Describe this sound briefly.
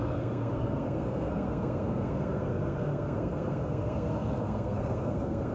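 Dirt-track racing go kart's engine running hard, heard loud and steady from on board the kart.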